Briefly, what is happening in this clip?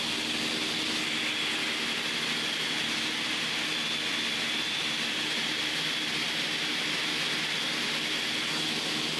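Twin piston engines and propellers of a light twin-engine aircraft running steadily in flight, heard inside the cockpit: a steady hum with a thin high whine over a hiss of airflow.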